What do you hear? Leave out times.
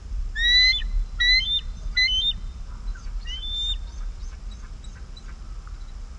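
Bald eagles calling: bouts of thin, high chirping, piping notes given in quick series, the pair reacting to intruders. A steady low wind rumble runs underneath.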